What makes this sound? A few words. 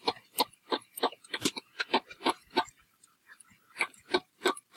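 knitting machine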